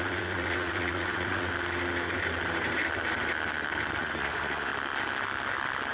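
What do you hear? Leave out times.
Haynes Roadster kit car's 1.8-litre engine at full speed on track, heard from the open cockpit under heavy wind noise. The engine note eases off.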